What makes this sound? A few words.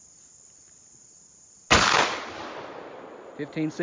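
shotgun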